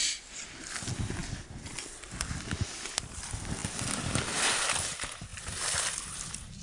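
Boots crunching and shuffling in snow with clothing rustling, in irregular close-up bursts.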